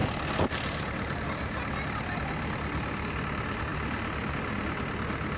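Tractor-powered paddy thresher running steadily, the tractor engine and the threshing machine making one continuous loud mechanical noise as rice is threshed. The sound drops out for an instant at the very start, and there is one sharp knock about half a second in.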